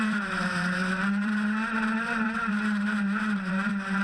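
A stock Zenoah 26PUM two-stroke gas engine in an RC race boat running hard at high revs, heard from on board, over the rush of water and spray. Its pitch sags briefly about half a second in and again near the end, then picks back up.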